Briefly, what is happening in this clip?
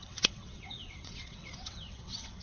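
Birds chirping in the background, with many short, high, falling chirps.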